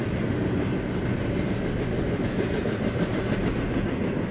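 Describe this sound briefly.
Double-stack intermodal freight train rolling past with steady wheel and rail noise.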